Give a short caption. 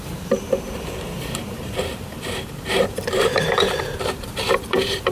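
Teflon-taped plastic fitting being threaded by hand into a Polaris booster pump's volute.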